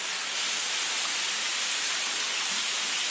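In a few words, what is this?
hammer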